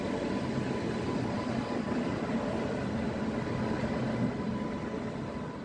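Freight train rolling past with a steady rumble of wheels on rail and a faint steady whine, starting to fade out near the end.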